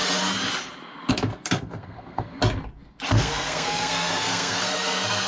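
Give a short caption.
Power drill driving a socket on an extension, backing out the small bolts that hold a garage door opener's motor.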